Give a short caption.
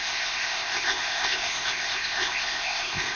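Dremel rotary tool grinding rust off a brake caliper bracket where the pad seats too tight.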